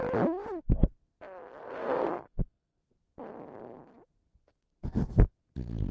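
Imitation fart noises made by a person: a run of buzzing, wavering blows, about six bursts with short gaps between, standing in for a constipated bear straining on the toilet.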